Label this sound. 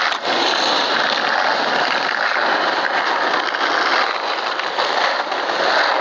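skateboard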